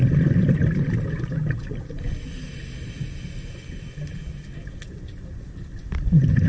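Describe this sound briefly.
Scuba diver breathing through a regulator underwater.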